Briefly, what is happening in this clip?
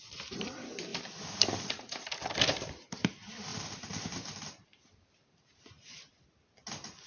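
Paper and handling noise: magazine pages rustling as they are handled and turned, with a few sharp clicks.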